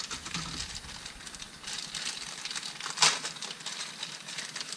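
Thin plastic bag crinkling and rustling as it is pulled open by hand to free a rubber part, with one sharper, louder rustle about three seconds in.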